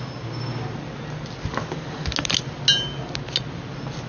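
Small hard embroidery beads and sequins clinking as they are handled in a dish: a quick cluster of sharp clicks a little past halfway, then a short ringing clink and one last tick.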